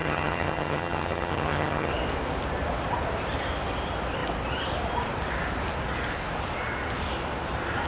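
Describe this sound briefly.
Outdoor ambience with a steady low hum and birds calling in the background.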